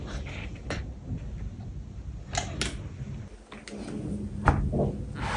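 Hands handling a thick cardboard board book: a few sharp clicks and taps of the board spread through, then a short rustling swish near the end as the cover is opened and laid flat.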